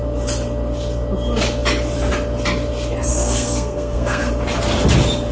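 Steady room hum with a few faint clicks and knocks, and a low thump about five seconds in.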